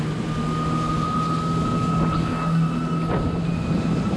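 Kawasaki Ultra 310's supercharged four-cylinder engine running steadily at cruising speed over the water. A thin high whine sits above it for about three seconds.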